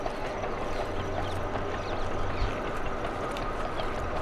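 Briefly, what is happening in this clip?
Steady drone of a tubewell pump with a constant whine, and scattered small clicks and short high chirps over it.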